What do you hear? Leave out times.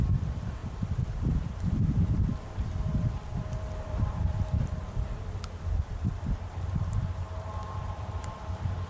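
Road traffic noise: a steady low rumble of vehicles on a nearby road.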